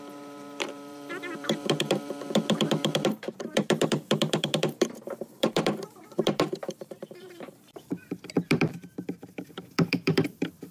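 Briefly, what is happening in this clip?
Steel wood chisel cutting a shallow recess into a pine board: many sharp taps and cracks of the blade biting and chipping the wood, coming in quick clusters.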